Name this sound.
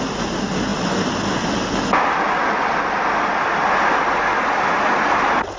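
stream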